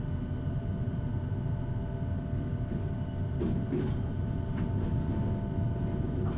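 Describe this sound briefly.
Passenger train running, heard from inside the carriage: a steady low rumble with a faint steady whine.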